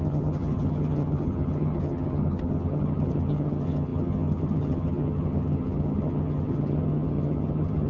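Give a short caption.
Steady engine hum and tyre and road noise from inside a moving car's cabin, cruising at an even speed.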